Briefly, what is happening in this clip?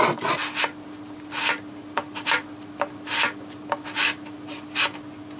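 Hand-sanding a mahogany guitar body with a sanding block at the neck joint.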